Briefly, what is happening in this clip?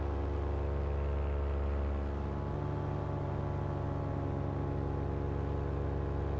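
Paramotor's two-stroke engine and propeller running steadily in flight, heard close up from the pilot's seat.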